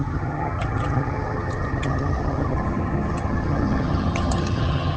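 A steady engine drone whose pitch rises a little at first and then holds, over a constant low rumble, with a few faint clicks.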